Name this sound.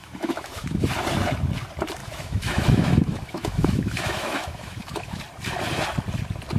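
water splashing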